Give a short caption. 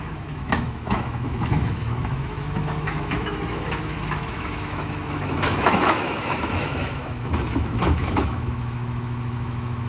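Lodal EVO garbage truck's diesel engine running steadily.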